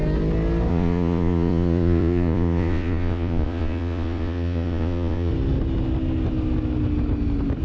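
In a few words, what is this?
motorcycle engine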